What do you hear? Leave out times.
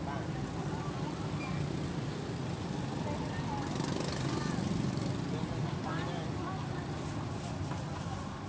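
Busy street ambience: a steady traffic rumble with scattered background voices, and a few sharp clinks.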